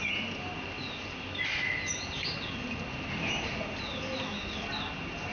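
Red-vented bulbul splashing in a shallow bird bath, a few brief splashes about one and a half seconds in and again later, while small birds give short, quick downward chirps throughout.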